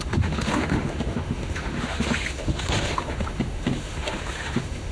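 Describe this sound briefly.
Oars paddling a small boat backwards: irregular splashes of the blade strokes in the water, over a steady wash of water against the hull.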